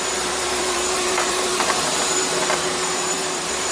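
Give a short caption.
Vacuum cleaner running steadily with a constant hum.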